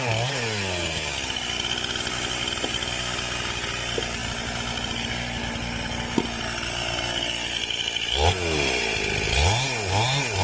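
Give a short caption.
Two-stroke petrol chainsaw cutting through firewood logs: it revs up and holds at high revs through three cuts, dropping back toward idle between them.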